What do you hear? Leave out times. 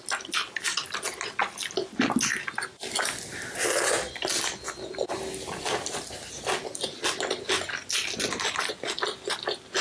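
Close-up eating sounds: crisp fried moong papad crunching between the teeth, mixed with chewing of rice pulao and chickpea curry eaten by hand. The crunching comes in dense crackles.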